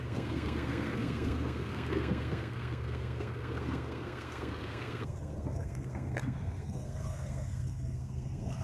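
Seaside ambience of wind on the microphone and water lapping at the rocky shore, with a steady low rumble underneath. The background changes abruptly a little over halfway through, and there is a single sharp click about six and a half seconds in.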